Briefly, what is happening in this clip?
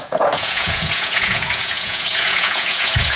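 Flour-coated rabbit pieces sizzling steadily as they shallow-fry in oil in a frying pan.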